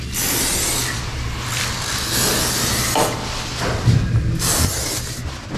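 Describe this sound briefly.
Aerosol can of Juice Lubes Frame Juice bike polish being sprayed onto a road bike frame in several short hissing bursts, with scattered clicks between them.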